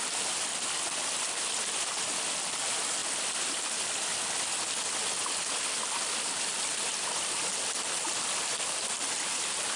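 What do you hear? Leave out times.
Shallow mountain stream rushing steadily over rocks and riffles.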